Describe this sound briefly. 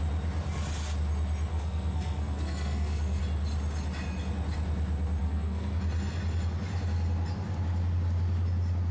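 Freight train rolling past: diesel locomotive engines running with a low rumble and regular wheel clicks.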